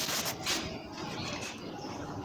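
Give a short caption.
Chickens clucking.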